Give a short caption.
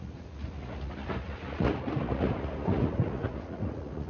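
Thunder rumbling over steady rain.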